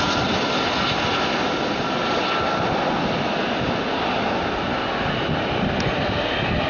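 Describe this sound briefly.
Jet engines of an Airbus A320 airliner on approach and landing.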